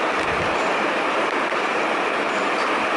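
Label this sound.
background noise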